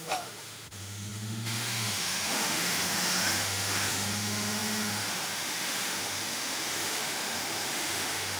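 Self-serve car wash high-pressure wand spraying onto a truck: a steady hiss that comes in about a second in, with a low hum from the running equipment underneath. A couple of short clicks come just before the spray starts.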